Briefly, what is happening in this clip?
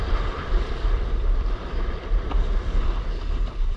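Wind buffeting the microphone over the rush and splash of water against a windsurf board's nose as it cuts across choppy sea.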